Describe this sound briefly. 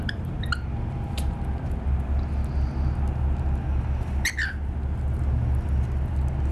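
Rainbow lorikeets making a few short chirps and clicks.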